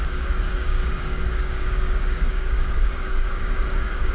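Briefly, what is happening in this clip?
Motorcycle engine running steadily, with heavy wind buffeting on the microphone as the bike travels.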